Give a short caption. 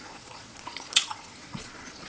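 A person chewing food close to the microphone, with a handful of sharp wet mouth clicks at irregular intervals.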